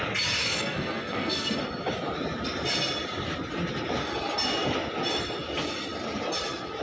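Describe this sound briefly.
Goods train wagons rolling past on steel rails.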